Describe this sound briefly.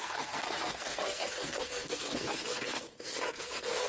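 A rolled-up diamond painting canvas, with its plastic release sheet, being rolled back and forth under both hands on the table: a run of rustling, rubbing strokes.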